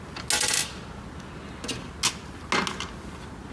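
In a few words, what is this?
cordless drill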